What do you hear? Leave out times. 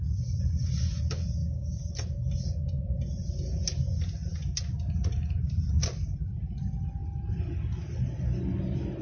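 Steady low rumble of a car's engine and tyres heard from inside the cabin while driving on a slushy road, with scattered irregular clicks and knocks.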